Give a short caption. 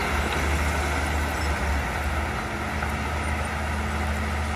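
Diesel engine of heavy earthmoving machinery running steadily.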